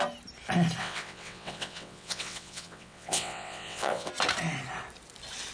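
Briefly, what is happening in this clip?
Kitchen pots, dishes and utensils clattering: two spells of irregular clinks and knocks with quieter stretches between.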